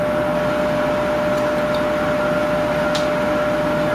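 A small carving knife cutting into a wood block, two faint crisp cuts, over a steady hum and room hiss.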